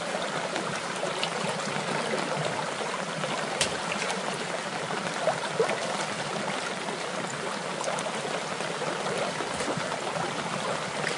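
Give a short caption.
Steady rush of running water from a stream, with a few faint clicks now and then.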